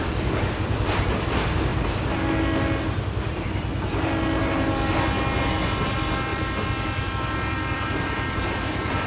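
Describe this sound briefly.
A model locomotive's sound system sounds its horn in the grade-crossing pattern: long, long, short, long.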